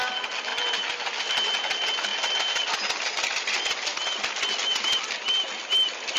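Protest crowd noise with a whistle being blown: one long blast, then a run of short chirping blasts, about two a second, over many sharp clicks. A held horn note cuts off right at the start.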